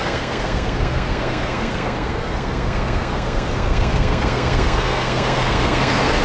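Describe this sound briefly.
Waves washing and breaking over the rocks at the foot of the pier, with wind buffeting the microphone.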